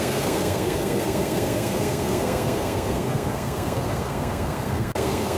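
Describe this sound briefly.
Ocean surf: small waves breaking and washing up a sandy beach, a steady rushing wash.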